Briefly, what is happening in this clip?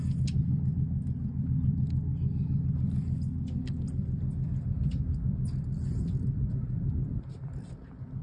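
Boat engine running steadily at idle, a low hum.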